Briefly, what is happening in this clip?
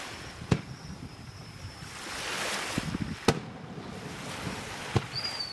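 Aerial firework shells bursting with five sharp bangs.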